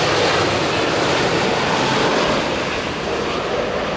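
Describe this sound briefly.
Jet engines of a British Airways Boeing 777 on final approach.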